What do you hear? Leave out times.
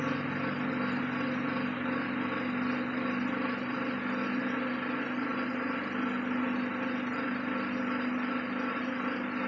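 Electric potter's wheel motor humming steadily as it spins, a constant drone of several held tones.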